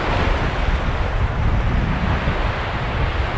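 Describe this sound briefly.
Sea waves washing in over sand and pebbles in a continuous rush that swells a few times, with wind rumbling on the microphone.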